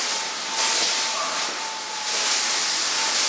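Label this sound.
blower fan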